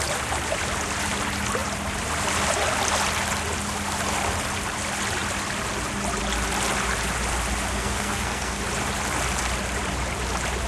Waves gently breaking on lakeshore